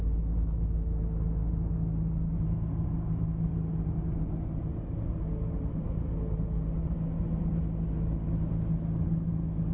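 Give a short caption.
A vehicle engine running steadily while towing a draper header on its transport wheels.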